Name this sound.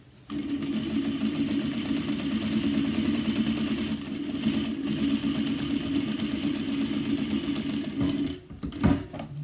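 sewing machine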